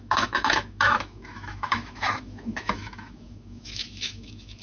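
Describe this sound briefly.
Paper or plastic packaging crinkling and tearing in irregular short crackles, as a sachet of Danette dessert mix is opened.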